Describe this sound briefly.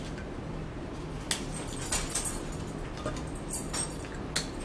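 Chewing and lip-smacking as two people eat breakfast sandwiches, heard as scattered small clicks and crackles.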